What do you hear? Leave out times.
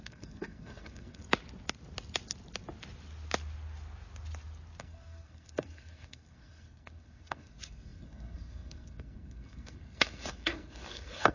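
A large kitchen knife cutting food on a thick wooden chopping block: scattered sharp taps and knocks of the blade on the wood, some in quick clusters, over a low steady rumble.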